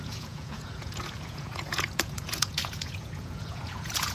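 Water sloshing and trickling, with a few light splashes about two seconds in and again near the end, over a low steady rumble.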